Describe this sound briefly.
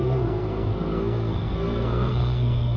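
Four-stroke dirt bike engine running under way, its revs rising and falling repeatedly as the throttle is worked.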